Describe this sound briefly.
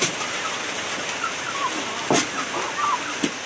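Chickens clucking with short, scattered calls over a steady background hiss, and a few sharp clicks.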